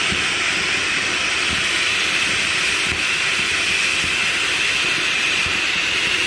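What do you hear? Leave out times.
Maximum Overdrive firework fountain spraying sparks with a loud, steady hiss.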